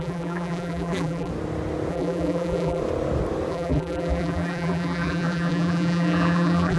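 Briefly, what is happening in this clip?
Toyota Estima minivan's engine idling.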